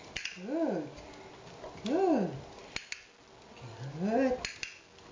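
A person's voice making short calls that rise and fall in pitch, about one every one and a half seconds, four in all. Sharp clicks fall between them.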